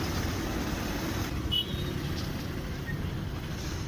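Motorbike engine and road noise, heard from the rider's seat while riding slowly in town traffic: a steady low rumble. A brief high beep sounds about two seconds in.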